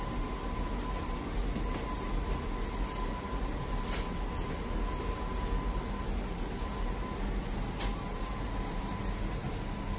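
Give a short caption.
Bakery machinery running, with a steady low rumble and a thin, steady whine. Several sharp knocks and clacks come through the noise.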